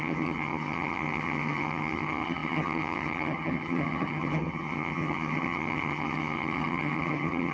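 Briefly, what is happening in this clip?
Mountain bike riding over a rough, wet dirt track, heard through a bike-mounted action camera: a steady rumble of tyre and wind noise with frequent small knocks and rattles from the bumps.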